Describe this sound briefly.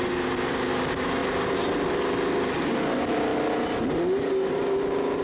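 Two Ford Mustang V8s running side by side: a supercharged Terminator SVT Cobra and a bolt-on 5.0 Coyote Mustang.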